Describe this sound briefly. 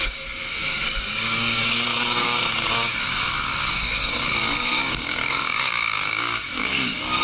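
Car engine heard from on board, repeatedly revving up and easing off as the vehicle speeds along a winding road.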